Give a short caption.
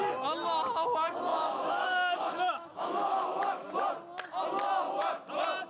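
A large crowd of mourners shouting and chanting together in Arabic, many men's voices at once.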